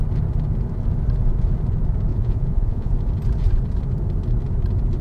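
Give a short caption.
Car driving: a steady low rumble of engine and road noise.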